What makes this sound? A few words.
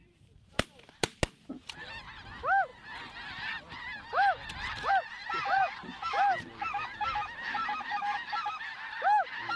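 snow goose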